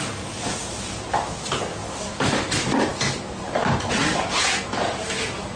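Handling noises: a few light knocks and clicks with some rustling, as a person leans over and reaches for something.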